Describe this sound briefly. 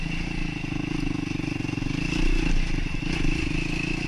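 Yamaha YFZ450R sport quad's single-cylinder four-stroke engine running on a dirt trail.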